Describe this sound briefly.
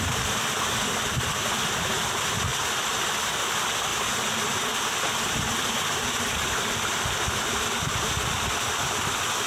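Steady rushing of a mountain stream flowing through forest.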